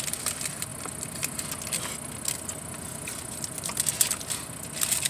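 Paper burrito wrapper crinkling and rustling as it is handled, in irregular short bursts of crackle.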